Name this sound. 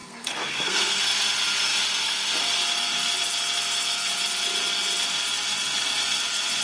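parts washer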